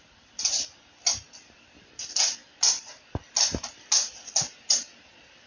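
A whippet pawing at a bug on a hard floor: a dozen or so short, separate sounds of quick sniffs at the floor and its claws tapping and scraping on the boards, with quiet gaps between them.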